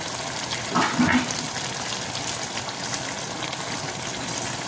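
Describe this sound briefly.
Beef simmering in its marinade sauce in a frying pan: a steady hiss of sizzling and bubbling. A few sharp knocks stand out.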